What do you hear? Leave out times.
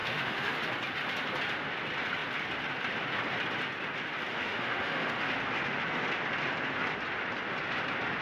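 Heavy hail pelting a paved street: a dense, steady clatter of hailstones.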